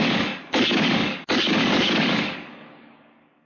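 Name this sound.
gunshot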